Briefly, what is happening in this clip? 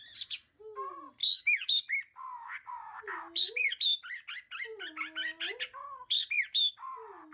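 A shama singing loud, varied phrases: low whistles that dip and rise, quick slurred high notes and harsh chattering, broken by short pauses.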